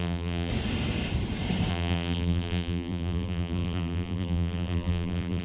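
Wind buffeting the microphone: a steady, rumbling, rushing noise.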